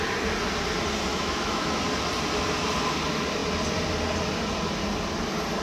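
Steady background machine hum and hiss, unchanging, with no distinct knocks or events.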